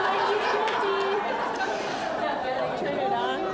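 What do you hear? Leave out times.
Audience chatter: many people talking at once in a large hall, no single voice standing out.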